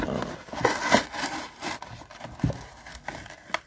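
Stiff clear plastic blister pack being pried and peeled away from its cardboard toy backing card, giving irregular crinkling and crackling of the plastic with scattered clicks.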